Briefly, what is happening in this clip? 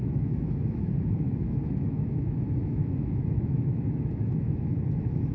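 Airliner cabin noise on the landing approach: a steady, deep rumble of engines and airflow heard from inside the cabin.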